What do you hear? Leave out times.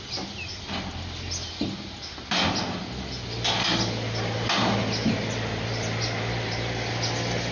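Several loud bangs.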